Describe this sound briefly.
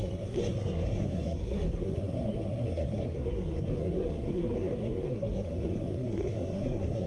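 An intro sound.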